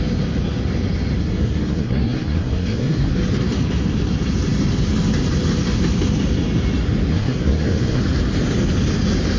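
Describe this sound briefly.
Freight train of covered hopper cars rolling past close by: a steady, loud rumble of steel wheels on rail.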